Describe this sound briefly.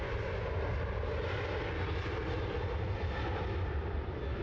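Jet airliner's engines spooling up to take-off thrust.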